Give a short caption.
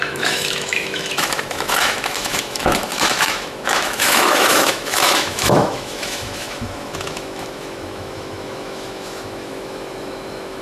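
A knife cutting oranges on a plastic cutting board and a hand-held citrus squeezer pressing the halves, with juice dripping and splashing into a glass bowl.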